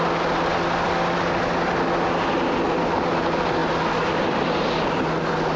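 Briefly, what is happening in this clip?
Kawasaki SX-R 1500 stand-up jet ski's four-cylinder engine running under way.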